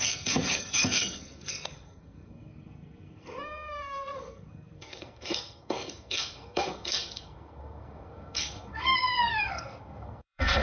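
Domestic cat meowing twice: one call about three and a half seconds in, and a longer call falling in pitch near the end. Short sharp clicks come before and between the two calls.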